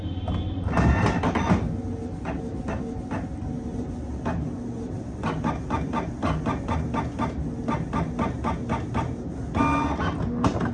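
Canon PIXMA G1020 inkjet printer printing a test page. There is a louder burst of motor noise about half a second in, then regular clicks about three a second as it prints, and another burst near the end as the printed sheet comes out.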